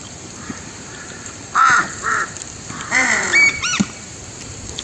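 A crow cawing, a few harsh calls in quick succession, the loudest about two seconds in. A single sharp click near the end.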